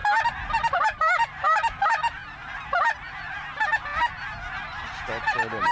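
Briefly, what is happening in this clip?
A large flock of snow geese calling overhead: a dense, continuous chorus of many overlapping high-pitched calls.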